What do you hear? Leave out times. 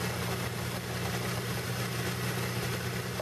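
Airmobil 432 pneumatic drilling rig running as it drills into a slope, air and dust blowing from the hole. It is a steady, loud, unbroken noise with a constant low hum beneath it.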